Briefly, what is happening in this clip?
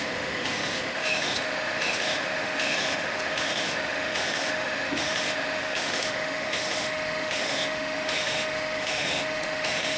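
3D printer extruder's stepper motor repeatedly retracting filament and driving it back in, in a rapid retraction stress test.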